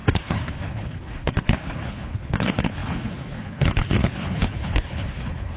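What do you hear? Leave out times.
Aerial firework shells bursting in rapid succession: many sharp bangs over a continuous low rumble.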